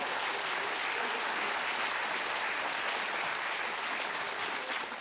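Theatre audience applauding, a dense steady clapping that dies away near the end.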